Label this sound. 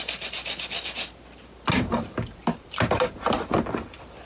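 scrubbing brush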